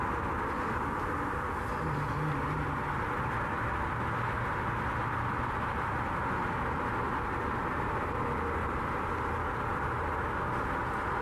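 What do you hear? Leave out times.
Steady background noise.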